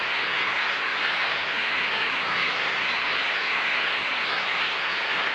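Studio audience applauding steadily, a dense even clapping that holds at one level throughout.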